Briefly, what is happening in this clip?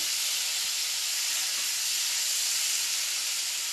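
Chicken pieces, bell peppers and onion sizzling steadily in a frying pan as a wooden spatula stirs them.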